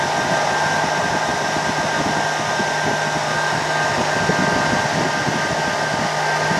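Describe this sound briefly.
3D printer part-cooling fans running steadily, blowing air through the cooling ducts: an even rush of air with a low hum and a higher whine.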